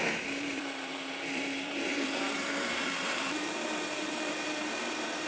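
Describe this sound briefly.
High-powered countertop blender running continuously on a thick nut-based cheesecake filling while a tamper pushes the mix down into the blades; the motor's pitch dips and steps up a couple of times as the load shifts. The blender is working hard on a mixture thick enough that a little more water is needed.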